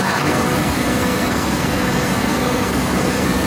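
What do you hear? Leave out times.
Hydraulic horizontal baler running.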